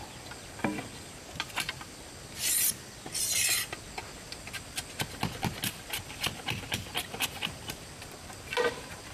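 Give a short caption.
Irregular knocks and taps of hand tools working bamboo.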